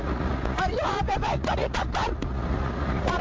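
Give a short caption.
Heavy wind rush on the microphone over a Bajaj Pulsar NS125's single-cylinder engine held at high revs, around 9,000–10,000 rpm, at full throttle near top speed.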